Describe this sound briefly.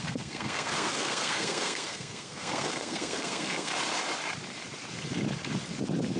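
Skis scraping and hissing over hard-packed piste snow, swelling and fading with each turn, with wind rushing over the microphone.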